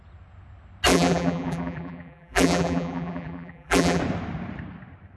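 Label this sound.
rifle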